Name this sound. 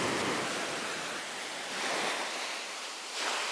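sea waves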